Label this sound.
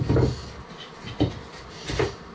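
power tool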